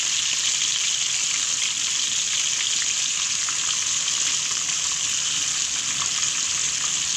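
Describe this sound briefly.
Tomato slices frying in hot oil in a pan: a steady high sizzle.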